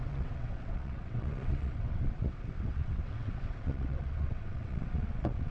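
Fishing boat's engine running steadily: a low hum under a dense rumbling noise.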